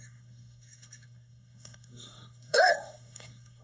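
A young child's single short, high-pitched vocal sound, rising in pitch, about three seconds in.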